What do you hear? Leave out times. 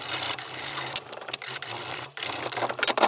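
Hand file rasping along the cut edge of a hammered copper sink, taking down rough, sharp bits.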